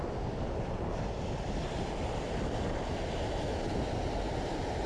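Wind rumbling on the microphone over the steady wash of choppy ocean waves around a kayak.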